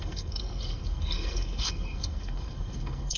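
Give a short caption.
Close-up chewing of a mouthful of chili cheese fries, soft and wet, with a few small sharp clicks.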